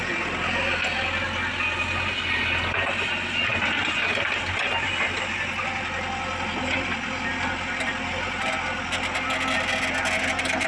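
JCB 3DX backhoe loader's diesel engine running steadily under load as the backhoe digs soil, with bursts of clattering knocks from the bucket and arm working the dirt, one group about three and a half to four and a half seconds in and the loudest near the end.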